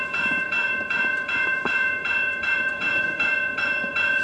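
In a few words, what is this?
crossing bell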